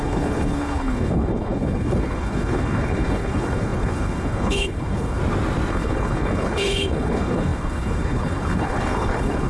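Steady rumble of a moving vehicle on the road, with a steady hum that drops away about half a second in. Two short vehicle horn beeps sound about two seconds apart near the middle.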